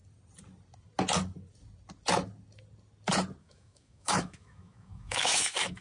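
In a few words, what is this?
squeezed foam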